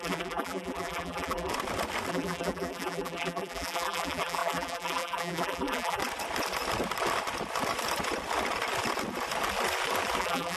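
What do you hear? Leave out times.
Downhill bike rolling fast over a rough dirt trail, heard from a camera mounted on the bike: a continuous dense rattle and clatter of the bike and its gear shaking over the bumps, with tyre noise on the gravel.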